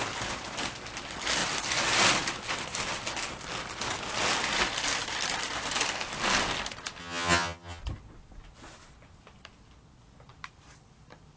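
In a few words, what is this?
plastic bag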